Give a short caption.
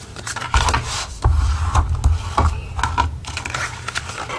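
Paper being folded along score lines and its creases burnished with a bone folder: irregular scraping strokes and light clicks as the tool slides over the paper on the scoring board.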